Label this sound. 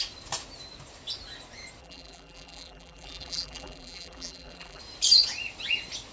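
lovebird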